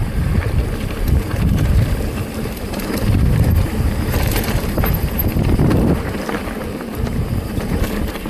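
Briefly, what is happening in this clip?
Mountain bike being ridden over a rocky trail.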